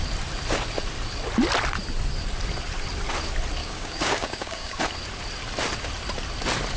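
Water sounds outdoors: soft splashes or laps recurring about once every second, over a low rumble.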